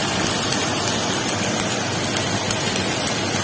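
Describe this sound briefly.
Salça paste and flour frying in oil in a pan, a steady sizzle with many small scattered pops and crackles.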